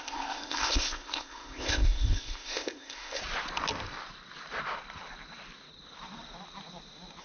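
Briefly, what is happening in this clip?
Scattered clicks and knocks of a baitcasting reel and fishing gear being handled.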